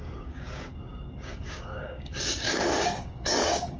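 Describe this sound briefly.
A person slurping hot anchovy kalguksu noodles.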